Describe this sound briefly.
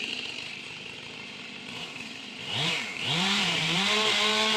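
Chainsaw revved from idle to full throttle in three long bursts, its pitch sagging and recovering under load as it cuts into a cedar trunk.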